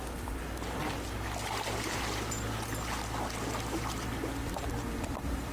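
Shallow lake water splashing and trickling faintly as a person and a dog wade at the shore's edge, over a low steady rumble, with a few light clicks.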